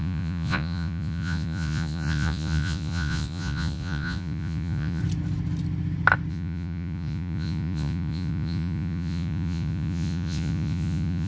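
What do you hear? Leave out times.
Whole garam masala spices being ground to a powder.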